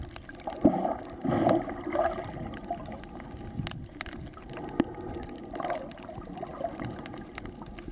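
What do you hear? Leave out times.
Muffled underwater ambience picked up by a waterproof compact camera held below the surface: water gurgling and sloshing around the camera, with irregular swells and scattered small clicks.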